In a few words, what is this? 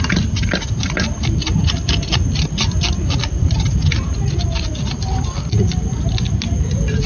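fish scaling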